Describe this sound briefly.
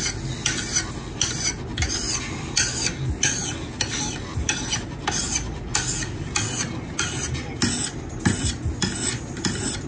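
A 1500-grit stone on a KME guided sharpener's rod stroked along a knife edge.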